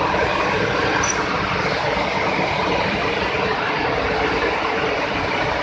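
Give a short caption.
Sesame seed cleaning machine running: a loud, steady mechanical din with a constant low hum, unchanging throughout.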